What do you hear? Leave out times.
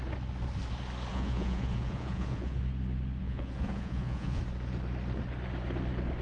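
Volvo ECR50 mini-excavator's diesel engine running steadily under hydraulic load while the machine slews and works its boom and arm, with a few brief knocks.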